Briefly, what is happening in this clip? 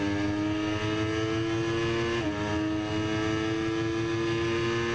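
Sport motorcycle engine at track speed, heard from on board with wind rush.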